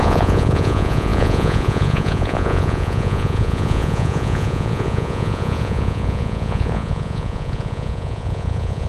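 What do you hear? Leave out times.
Tata 407 4x4 light truck's diesel engine running as the loaded truck creeps past close by on a muddy road.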